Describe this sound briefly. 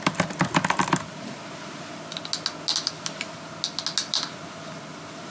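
A plastic paddle hairbrush with pink bristles handled right at the microphone, making runs of quick, light plastic clicks and ticks.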